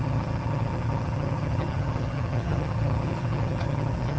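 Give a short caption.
Diesel engines of a JCB 3DX backhoe loader and a Mahindra tractor running steadily while the backhoe works.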